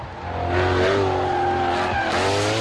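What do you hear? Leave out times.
Car engine revving up and down several times.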